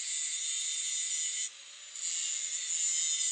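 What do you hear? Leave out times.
Angle grinder with a thin .060-inch cut-off wheel cutting through the welds that hold a hook on a steel hitch adapter. A loud grinding hiss runs over the motor's whine, which rises and falls a few times as the wheel eases off and goes back into the cut.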